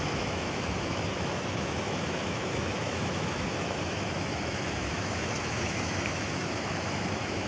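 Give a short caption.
Water pouring over the concrete weirs between fish-farm raceways: a steady, even rushing.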